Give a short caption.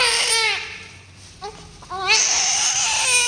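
Newborn baby crying: three long high-pitched cries with short pauses for breath between.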